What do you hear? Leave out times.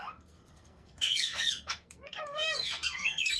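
Ring-necked parakeets calling: loud harsh squawks in rapid bouts, many sliding steeply down in pitch, mixed with a short shrill repeated note.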